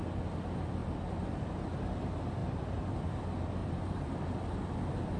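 Steady low rumble of wind buffeting the microphone mixed with the running noise of the vehicle it is riding on.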